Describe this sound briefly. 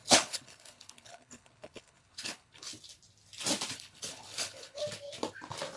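Cardboard packing being pulled and torn off a skateboard's wheels and trucks: scattered rustling and scraping.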